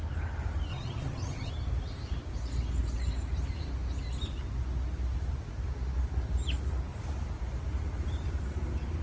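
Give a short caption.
Small birds chirping in short scattered calls over a steady low wind rumble on the microphone.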